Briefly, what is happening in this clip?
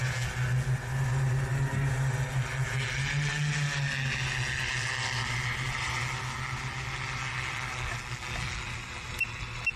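An electric multirotor crop-spraying drone's motors and propellers droning as it flies in close to the microphone and away again.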